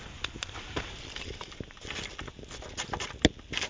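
Wood fire burning in a rocket stove, crackling with irregular sharp pops, the loudest about three and a half seconds in.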